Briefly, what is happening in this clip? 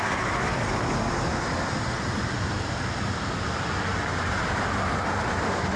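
Street traffic: cars passing one after another on the road alongside, in slow swells.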